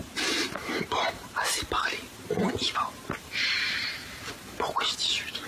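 A man whispering close to the microphone, with a few sharp clicks between phrases and a drawn-out hiss about three and a half seconds in.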